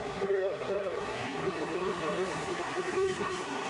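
Train horn sounding in long held chords over the noise of a moving train; a second, slightly lower blast starts about one and a half seconds in and stops abruptly shortly before the end.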